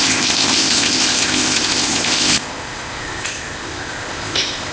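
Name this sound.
water tap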